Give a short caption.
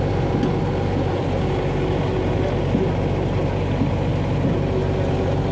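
Engine of a small farm-park ride train running steadily as it pulls its cars slowly along a dirt road, heard from a seat in one of the cars.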